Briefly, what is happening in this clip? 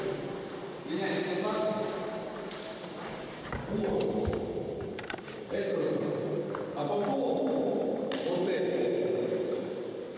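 People talking in a large, echoing gym hall.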